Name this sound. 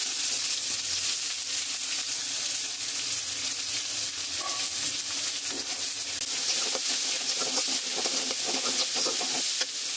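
frying onions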